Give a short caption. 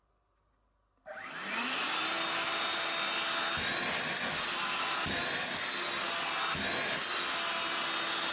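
Makita CL282FD 18V brushless cordless stick vacuum switched on and running with a high motor whine.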